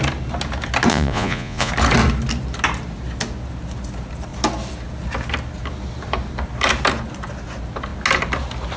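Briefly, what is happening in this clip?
Plastic wiring-harness connectors being pushed onto a Whirlpool top-load washer's control board: irregular sharp clicks and snaps, with rustling and rubbing of wires and plastic.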